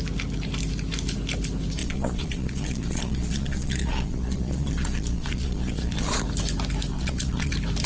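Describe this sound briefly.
A Maltipoo licking and eating soft-boiled egg yolk from a half shell held in a hand: faint, wet licks and smacks, many small irregular clicks.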